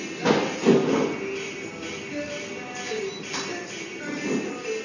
Pizzeria Santa Lucia, Sedanplatz 3, Wiesbaden
Wiesbaden, Germany